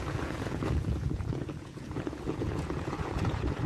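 Rain falling on a paved street, with stormwater runoff flowing along the gutter and many small irregular splashes.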